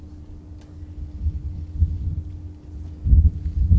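Wind buffeting an outdoor microphone as an uneven low rumble that grows stronger near the end, with a faint steady hum underneath.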